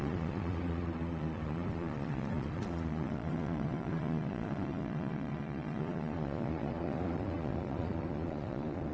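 Steady cabin noise of a Boeing 737-300 in flight: an even rush of engine and airflow noise heard from a passenger seat.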